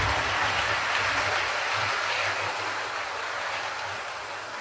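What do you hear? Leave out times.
Model four-car Class 312 EMU running on its track: a steady rumbling hiss of the motor and wheels on the rails, with a low hum.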